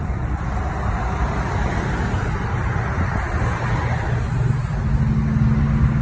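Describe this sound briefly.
Jeep driving at road speed, heard from inside the vehicle: a steady low engine hum under tyre and wind noise.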